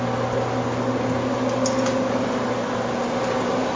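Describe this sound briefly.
Steady hum of cinema projection-booth equipment, fans and projectors running with a low electrical drone, growing louder as the booth is entered, with a few light clicks.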